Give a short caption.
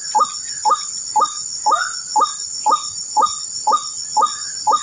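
White-breasted waterhen (ruak-ruak) calling.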